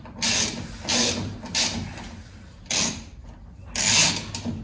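Hand ratchet with a socket extension clicking in about six short bursts, one per back-stroke of the handle, as an M6 lock bolt is tightened.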